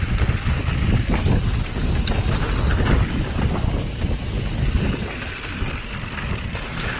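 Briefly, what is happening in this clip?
Wind buffeting a helmet camera's microphone while a mountain bike's tyres roll over a loose gravel trail, with scattered clicks and rattles from stones and the bike.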